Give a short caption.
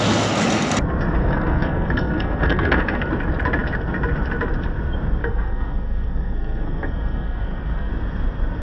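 Wheel loader's diesel engine running steadily as it pushes snow with a pusher box.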